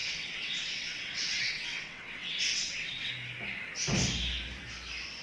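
Pet budgerigars chirping and chattering repeatedly, with a dull thump a little after three and a half seconds in.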